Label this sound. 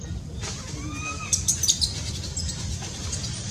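ambience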